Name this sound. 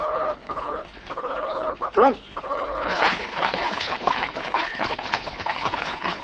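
horse hooves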